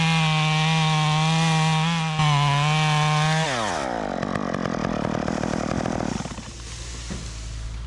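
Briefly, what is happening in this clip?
Top-handle chainsaw running at a low idle.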